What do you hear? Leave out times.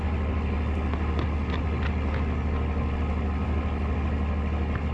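Fireworks display going off continuously: many sharp crackles and pops over a steady loud low rumble.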